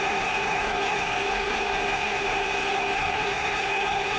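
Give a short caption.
Suzuki sport motorcycle's engine running at high, steady revs at speed, heard from on board.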